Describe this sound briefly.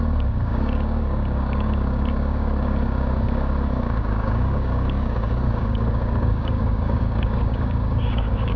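Boxer-twin engine of a BMW R1200 GS Adventure running steadily at trail speed, its pitch wavering slightly, under a continuous rumble of wind and tyre noise. Scattered light ticks are heard throughout.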